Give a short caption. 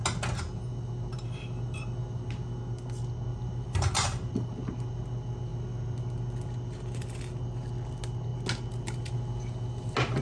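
Tempering spices in hot oil in a frying pan. A few light clicks and taps come first as spices go in.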